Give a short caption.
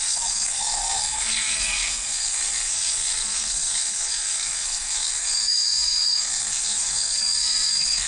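Crickets trilling in a steady, dense chorus.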